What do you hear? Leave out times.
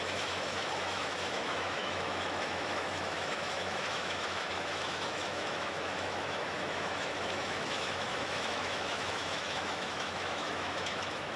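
Hitachi demolition excavator's hydraulic crusher jaws biting through reinforced concrete. The noise is a steady, dense grinding and crunching of concrete and rebar, with the machine's engine running underneath as a low hum.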